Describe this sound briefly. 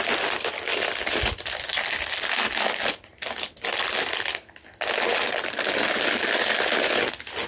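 Gold foil packet crinkling and tearing as it is pulled open by hand.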